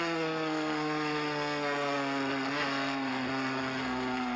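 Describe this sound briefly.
Mini bike's small engine heard close up from the bike on a track lap, its note climbing steadily under throttle and falling off again, over and over, with several sudden dips and jumps in pitch as the rider shifts and rolls off.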